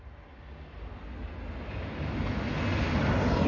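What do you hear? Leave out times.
Train passing at speed.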